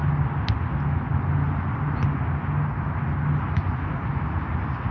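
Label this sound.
ambient noise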